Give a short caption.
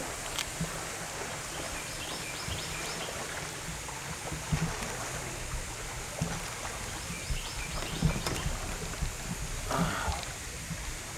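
Small waves lapping and slapping against the hull of a small fishing boat rocked by wake from passing boats, with uneven low thumps and a few sharp clicks.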